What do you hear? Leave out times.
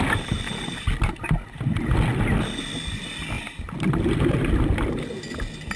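Underwater sound of a scuba diver breathing through a regulator.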